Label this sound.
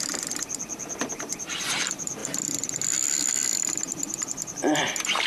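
fish splash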